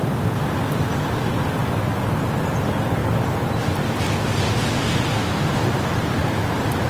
Matoska Park - Matoska Park Part 2
The sound of a warm March day at Matoska Park in White Bear Lake, MN